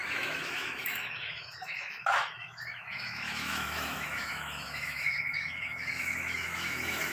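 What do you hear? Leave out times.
Low background ambience with birds chirping, and quiet handling noises from plastic printer parts being fitted back together.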